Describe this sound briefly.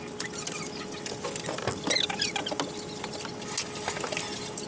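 Wire cutters and strippers working insulated electrical wire: scattered small snips, clicks and rustles at irregular moments, over a steady faint hum.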